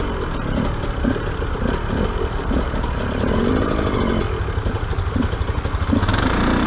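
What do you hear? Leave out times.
Two-stroke supermoto motorcycle engine heard close up from the rider's helmet camera while riding in traffic.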